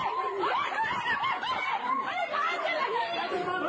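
Agitated voices, with one high-pitched voice giving quick, repeated rising-and-falling cries over the others.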